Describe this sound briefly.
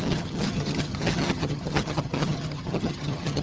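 Heavy typhoon rain pouring down and splashing on a flooded street: a dense, steady hiss of rain with countless small splashes and a low rumble underneath.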